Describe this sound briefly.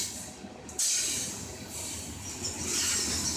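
Hopper cars of a CSX rock train rolling past close by, with steady wheel-on-rail noise.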